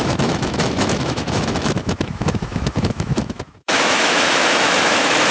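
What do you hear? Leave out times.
Storm-weather outdoor ambience of wind and surf, made of several edited clips.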